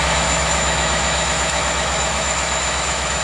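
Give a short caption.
Canadian National EMD SD70 diesel locomotive running as it moves past with tank cars.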